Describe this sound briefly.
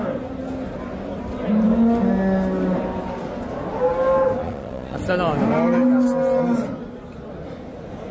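Cattle mooing: about four long calls, one after another.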